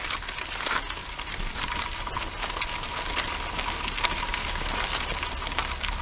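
Gravel crunching under tyres and shoes, with scattered rattling clicks and a low wind rumble on a bike-mounted action camera's microphone. A faint steady high whine runs underneath.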